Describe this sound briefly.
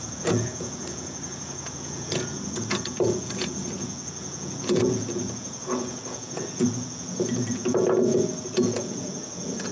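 Irregular metallic clicks, taps and short scrapes of steel pliers gripping and bending a cotter pin through a rusty castle nut. Under them runs a steady high-pitched insect chorus.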